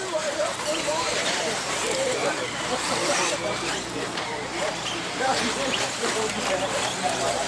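Indistinct voices talking over each other, with the noise of 1/8-scale electric off-road RC buggies running on a dirt track.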